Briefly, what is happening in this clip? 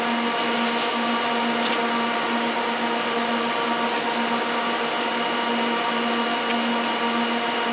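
Steady hum inside a regional passenger train carriage: an unchanging machine drone holding one constant pitch with overtones over a soft hiss, with a few faint clicks.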